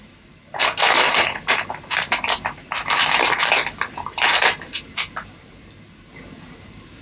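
A dried peel-off face mask being peeled and picked off by hand close to the microphone, crackling and tearing in irregular bursts for about four and a half seconds before stopping.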